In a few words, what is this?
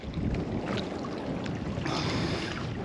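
wind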